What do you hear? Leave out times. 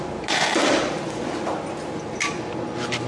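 Stick (arc) welder striking short arcs on square steel tube, tack-welding a corner joint.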